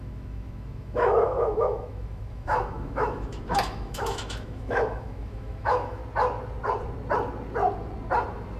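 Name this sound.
dog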